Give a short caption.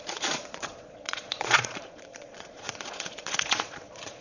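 Foil trading-card pack wrapper being torn open and crinkled by hand.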